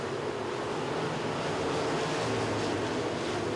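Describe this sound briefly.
Several dirt-track modified street race cars running hard around the oval, their engines wavering in pitch as they go through the turns.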